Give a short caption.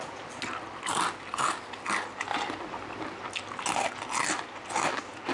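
Close-miked crunching and chewing of crisp fried snack sticks.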